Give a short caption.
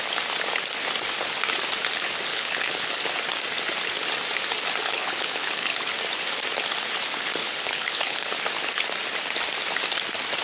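Steady rain falling: an even hiss with many small, sharp drop ticks scattered through it.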